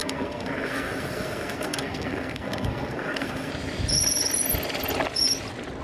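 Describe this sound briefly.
Mountain bike descending a rough dirt trail at race speed: tyres rolling over dirt and rock, the bike rattling, and frequent knocks from impacts.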